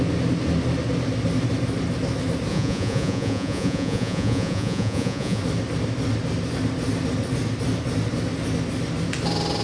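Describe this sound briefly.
Ford 427 Windsor stroker V8 with Holley multi-port fuel injection running on an engine dyno.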